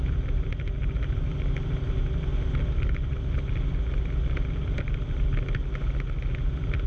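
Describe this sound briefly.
Helicopter in steady forward flight: a loud, unchanging drone of rotor and turbine engine with a deep rumble and a rush of wind over the outside of the airframe.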